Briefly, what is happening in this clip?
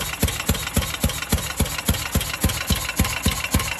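1929 Moto Guzzi Sport 14's 500 cc IOE horizontal single-cylinder engine idling.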